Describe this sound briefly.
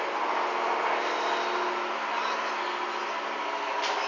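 Steady background chatter of many people talking at once.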